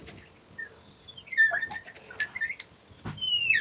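Felt-tip marker squeaking on a glass lightboard while drawing: short high squeaks that slide up and down in pitch, with a few light taps of the tip on the glass.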